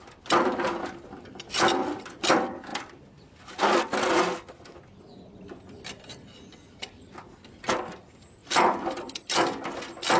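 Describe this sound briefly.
A long steel pry bar levering and scraping inside the bore of a semi truck's cast wheel hub, prying out the old, leaking axle grease seal.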